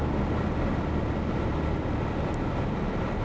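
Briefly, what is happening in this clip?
Steady tyre and engine noise of a car cruising at highway speed, heard from inside the car's cabin.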